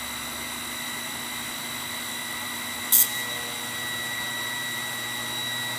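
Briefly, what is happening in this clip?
TIG welding arc on a sheet-metal butt seam: a steady hiss with an even high whine, the heat pulsed with the foot pedal.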